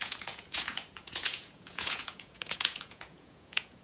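Small plastic bags of diamond-painting drills crinkling as they are handled and flipped through, in a string of short crackles that thin out near the end.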